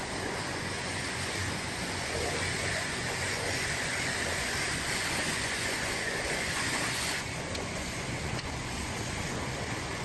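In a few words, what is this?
pressure washer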